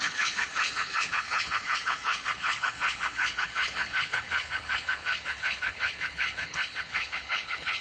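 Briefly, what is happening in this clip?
Model railway steam locomotive and coaches running on the layout.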